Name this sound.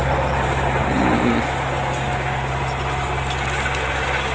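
machine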